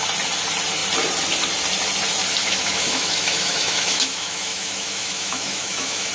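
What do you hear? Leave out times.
Maddur vada deep-frying in hot oil in an iron kadai: a steady sizzle.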